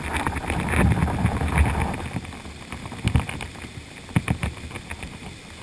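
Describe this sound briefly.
Underwater sound heard through a submerged camera's housing on a riverbed: a faint steady hiss broken by irregular rushes of water noise and knocks.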